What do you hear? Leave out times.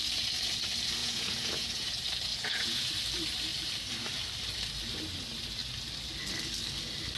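Sliced green chillies and garlic sizzling in hot oil in a kadai.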